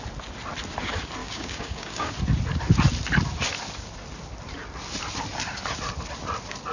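Several dogs moving about and sniffing at close range: faint scattered small sounds of dogs, with a soft low rumble about two and a half seconds in.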